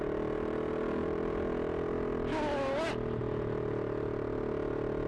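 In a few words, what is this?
motorcycle engine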